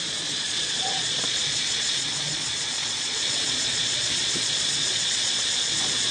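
Steady chorus of insects in the forest, a continuous high-pitched buzz that holds level throughout.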